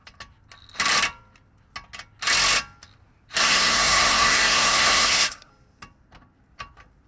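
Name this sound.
impact wrench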